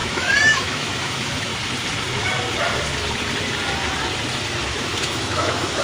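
One short, high, arching call from a small animal about half a second in, over a steady hiss.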